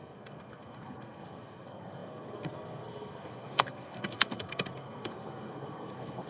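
Computer keyboard keys clicking: one click a little under three and a half seconds in, then a quick run of about half a dozen keystrokes, over a steady low background hiss.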